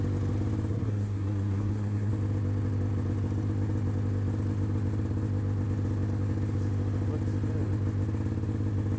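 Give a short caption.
Old snowmobile's two-stroke engine.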